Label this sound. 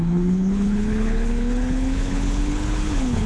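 car engine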